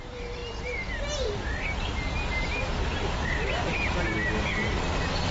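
Small birds chirping and singing in many short, quick calls over a low steady background rumble, fading in at the start.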